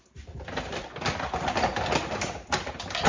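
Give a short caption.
Jasmine rice grains rattling in a cooking pot.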